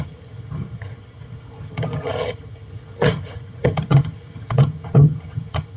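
Flower stems being pushed into and shifted in a vase: a brief rustle of the flowers about two seconds in, then several sharp taps and knocks of stems against the vase, bunched in the second half.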